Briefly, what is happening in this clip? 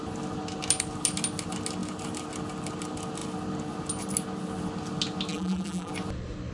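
Scattered metallic clinks and taps of hand tools and steel transmission parts as a tractor transmission is taken apart.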